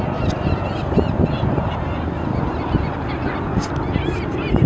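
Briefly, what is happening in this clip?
A large flock of gulls, ring-billed and western gulls among them, calling continuously in many overlapping short cries. Wind rumbles on the microphone.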